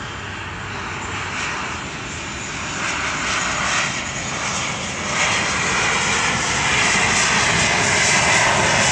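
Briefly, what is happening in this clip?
Blue Angels F/A-18 Hornet jets making a low pass.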